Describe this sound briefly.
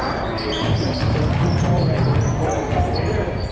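Basketball being dribbled on a hardwood gym floor, with sneakers squeaking and players and spectators calling out, all echoing in the gym.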